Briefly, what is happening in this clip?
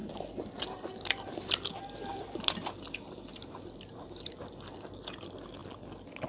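Close-miked eating sounds: a person biting and chewing crunchy fried fritters and mouthfuls of rice with dal eaten by hand, with many short, sharp crunches.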